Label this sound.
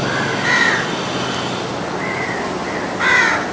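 crow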